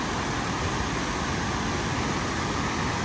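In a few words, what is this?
rushing water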